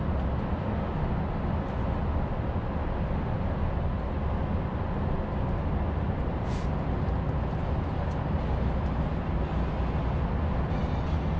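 Volvo FH460 LNG semitrailer truck heard from inside the cab, its engine running steadily at cruise under a continuous low drone of tyre and road noise.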